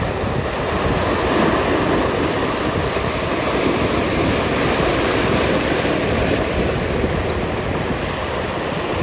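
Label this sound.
ocean waves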